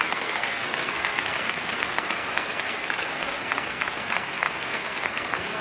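A large crowd applauding steadily, many claps blending into a continuous wash.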